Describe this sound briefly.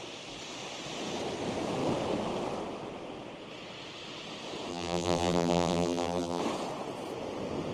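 Small waves breaking on a shingle beach.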